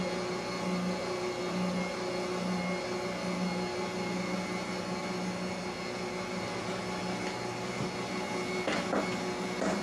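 Electric stand mixer running steadily, mashing potatoes in a stainless steel bowl, its motor hum pulsing about once a second. A few sharp knocks near the end.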